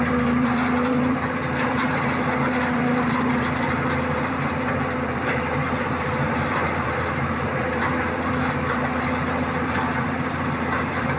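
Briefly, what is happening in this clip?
Kobelco SK200 hydraulic excavator's diesel engine running steadily while it digs and loads sand.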